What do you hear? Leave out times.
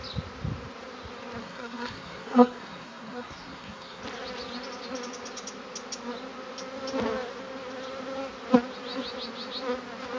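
A swarm of honeybees buzzing around a hive box as it is being hived, a steady hum with single bees buzzing louder as they pass close now and then.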